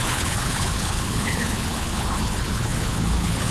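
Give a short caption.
Street traffic running by.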